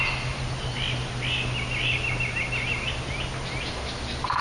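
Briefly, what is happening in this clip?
A woodpecker drumming on a dead branch.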